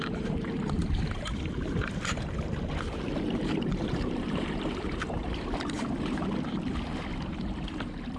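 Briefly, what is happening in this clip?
Wind rumbling on the camera's microphone over water washing against shoreline rocks.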